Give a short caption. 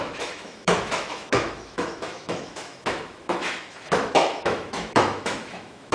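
A football being juggled.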